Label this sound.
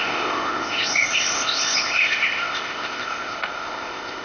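bulbul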